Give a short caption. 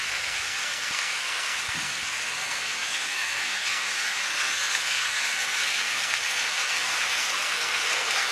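Battery-powered Plarail toy train running on plastic track, its small motor whirring and wheels clattering.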